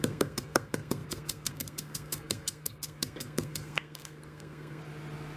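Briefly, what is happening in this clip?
Granite mortar and pestle pounding Thai chilies, shallots and garlic.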